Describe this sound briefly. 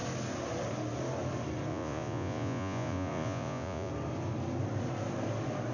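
Dirt late model race cars running laps on a dirt oval, their V8 engines loud and continuous, the engine note rising and falling as cars pass.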